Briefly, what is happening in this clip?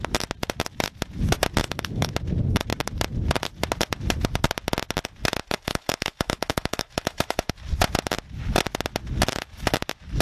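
A long string of firecrackers going off, a rapid unbroken run of sharp bangs and pops as it burns down the line.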